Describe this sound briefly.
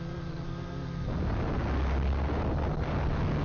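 Electric motors and propellers of a small FPV aircraft, heard through its onboard camera's microphone: a steady buzzing hum.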